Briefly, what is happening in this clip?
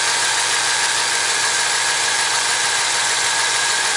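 Ford Shelby GT350's 5.2-litre flat-plane-crank V8 idling steadily after a fresh oil fill, run to circulate the new oil before the dipstick check.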